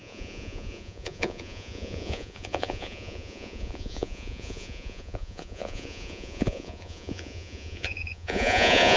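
Clicks and knocks of gear being handled over a low hum. About eight and a half seconds in, a StrikeMaster battery-powered ice auger starts and drills loudly through the ice, a steady motor whine with grinding ice.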